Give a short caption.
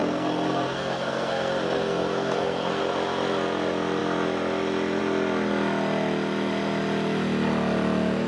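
DeWalt 20V XR cordless brushless jigsaw (DCS334) with its blade set to orbital action 1, running at speed as it saws through a thick wooden board along a curved line. It starts suddenly and holds a steady whine.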